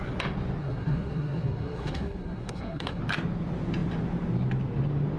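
Irregular sharp clicks and taps of test leads and a power connector being handled over a laptop-style motherboard, over a steady low background hum.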